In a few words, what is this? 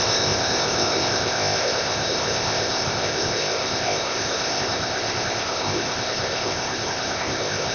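washing machine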